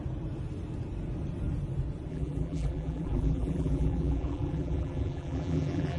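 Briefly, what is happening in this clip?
Steady low road and engine rumble heard from inside a moving car's cabin.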